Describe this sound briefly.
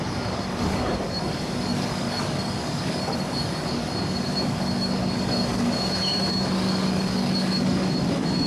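Singapore MRT train pulling into an underground platform behind screen doors, its motor whine falling in pitch as it brakes to a stop.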